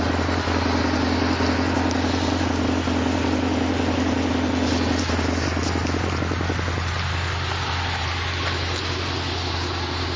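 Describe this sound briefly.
Chevrolet CR8's 6.2-litre LS3 V8 idling steadily through Kooks headers and a MagnaFlow 3-inch Competition Series exhaust, heard at the tailpipes, with no revving.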